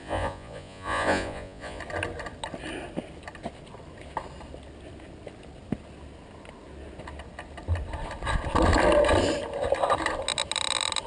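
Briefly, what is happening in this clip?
Mountain bike ridden downhill on a rough dirt trail, heard from a bike-mounted action camera.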